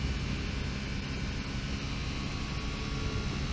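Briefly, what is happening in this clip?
Aprilia RS660's 659 cc parallel-twin engine running under way.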